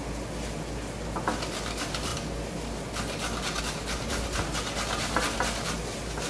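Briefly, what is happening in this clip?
A carrot being grated by hand on a multi-sided stainless steel box grater: quick repeated scraping strokes of the carrot over the metal blades, in runs broken by short pauses.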